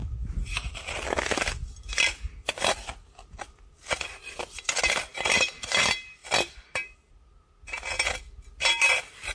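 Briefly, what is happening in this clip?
Small metal camp shovel chopping and scooping packed snow in repeated irregular strokes, each a scraping crunch with a light metallic clink of the blade, with short pauses between bursts of digging.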